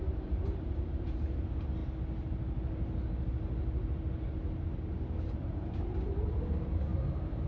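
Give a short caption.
Cabin ride noise of a Mercedes-Benz eCitaro G articulated electric bus: a steady low rumble of tyres and road under a constant hum.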